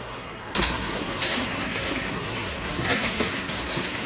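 Wire shopping trolley pushed over a concrete floor, a steady rolling rattle that starts suddenly about half a second in.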